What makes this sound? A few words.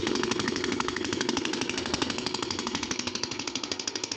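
pump engine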